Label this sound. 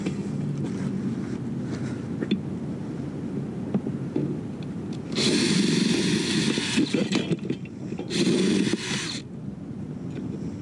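power tool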